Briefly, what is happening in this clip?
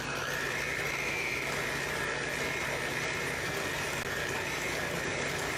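Electric hand mixer running steadily at a slow setting, its beaters churning a thick batter of eggs, sugar and mascarpone in a glass bowl, with a steady motor whine.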